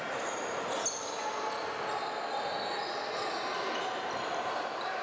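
Basketball game sound: a ball bouncing on the court over a steady wash of player and spectator noise, with a sharp bang about half a second in.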